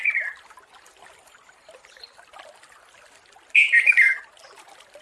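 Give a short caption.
Red-vented bulbul calling.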